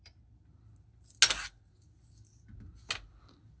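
A dive watch being handled on the steel platform of a kitchen scale: two sharp metallic clicks, about a second and a half apart, as it is lifted off.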